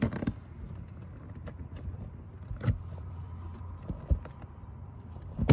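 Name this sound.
plastic trim cover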